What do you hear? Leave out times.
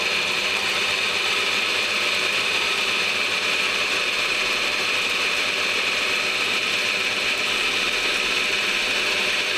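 Drill press running steadily with a 5 mm twist bit boring out the brass rivet of a fishing reel's handle knob.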